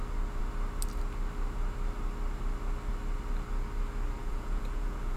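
Room tone: a steady low hum under faint hiss, with a single sharp mouse click about a second in.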